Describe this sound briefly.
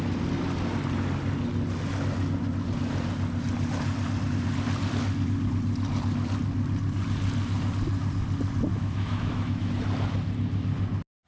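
Surf washing on a shell beach and wind buffeting the camera microphone, over a steady low hum.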